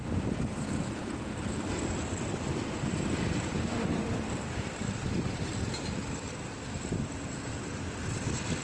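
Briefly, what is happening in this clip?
Container freight wagons rolling past on the rails: a steady rumble of steel wheels on track, with irregular clacks as the wheels cross rail joints.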